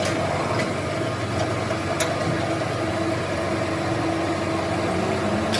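A hydraulic axle-straightening press's pump motor running with a steady hum, with a few faint clicks.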